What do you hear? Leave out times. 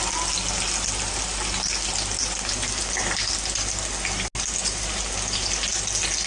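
Samosas deep-frying in hot oil.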